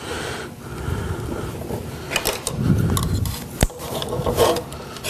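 3M VHB double-sided tape being pulled off its roll and rubbed down onto a sheet of aluminium, a continuous rubbing and scraping. A few small clicks come near the middle, and a single sharp click a little past three and a half seconds in is the loudest sound.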